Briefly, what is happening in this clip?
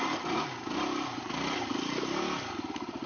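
Yamaha WR250R's 250 cc single-cylinder four-stroke engine running under constantly changing throttle on rocky single track, the revs rising and falling, with a few brief drops as the throttle is rolled off. Clatter from the bike over rocks and roots runs under the engine.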